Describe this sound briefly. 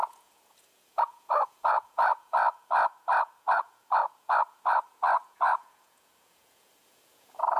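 Turkey yelping.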